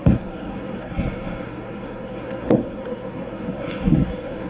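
Raw bone-in lamb shanks being set down in a glass baking dish: a few dull knocks and thuds of meat and bone against glass, the sharpest a little past halfway and a duller, deeper one near the end.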